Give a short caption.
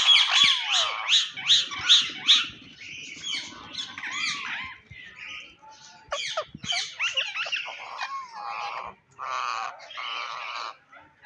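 Rose-ringed parakeets calling.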